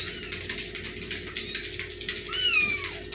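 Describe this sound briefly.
Young kittens mewing.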